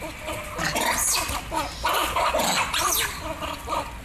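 Long-tailed macaques calling in a run of short, harsh cries, loudest between about one and three seconds in.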